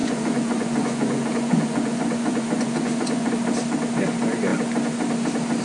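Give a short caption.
A steady low mechanical hum, with faint light clicks from small metal tools and parts being handled.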